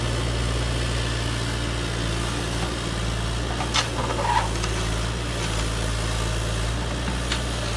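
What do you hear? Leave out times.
The hydraulic pump of a large RC Caterpillar excavator runs with a steady hum.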